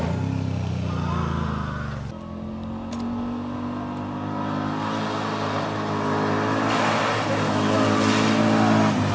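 Side-by-side UTV engine running as the vehicle drives along a dirt track. The sound drops abruptly about two seconds in, then grows steadily louder as the vehicle comes closer.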